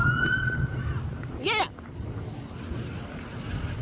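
Police car siren sounding briefly, a steady slowly rising tone that stops about a second in, followed by a short sharp chirp just before two seconds, over low traffic rumble.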